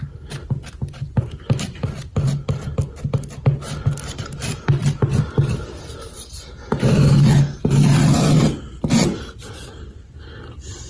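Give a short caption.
Putty knife scraping caulk across a textured wall, in many short repeated strokes.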